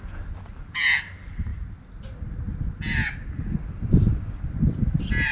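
Australian magpie giving three harsh, scratchy calls about two seconds apart, the aggressive calling of a magpie defending its territory against the cyclist. Low wind rumble on the microphone runs under the calls.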